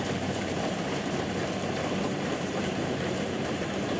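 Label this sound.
combine harvester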